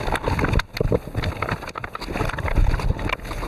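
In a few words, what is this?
hand tools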